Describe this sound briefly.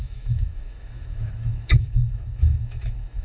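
Dull low thuds and a few sharp clicks as a computer case and the optical drive in its bay are handled and shifted while the screw holes are lined up.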